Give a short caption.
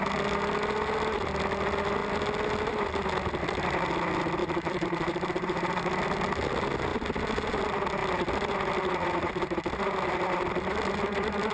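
KZ2 shifter kart's MAC Minarelli 125cc two-stroke engine, heard onboard at racing speed. Its pitch climbs and drops again and again as it accelerates down straights and comes off the throttle into corners.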